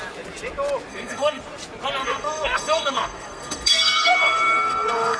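Boxing ring bell rings out about three and a half seconds in and keeps ringing for about two seconds, signalling the end of the round.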